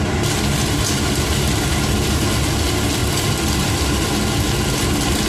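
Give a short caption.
Carrots, potatoes and meat cooking in a non-stick wok over a steady low machine hum.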